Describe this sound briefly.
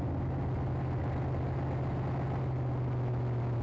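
Street stock race car's engine heard from inside the cockpit, running loud and fairly steady.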